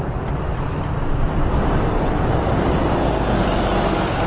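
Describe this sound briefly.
Passing road traffic, city buses among cars and trucks.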